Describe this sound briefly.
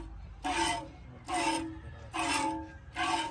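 Milk squirting by hand from a goat's teat into a stainless steel pail.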